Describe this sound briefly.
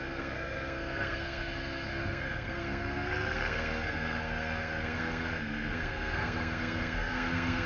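2008 Honda CRF150R's single-cylinder four-stroke engine under way.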